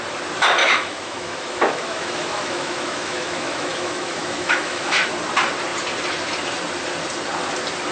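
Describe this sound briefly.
Breaded pig's trotters deep-frying in a commercial fryer, the oil bubbling with a steady sizzle, broken by scattered clanks and clinks of metal kitchenware.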